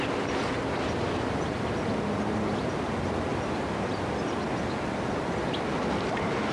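Steady outdoor background hiss with a sharp click just after the start and a few faint short bird chirps, one near the start and one about five and a half seconds in.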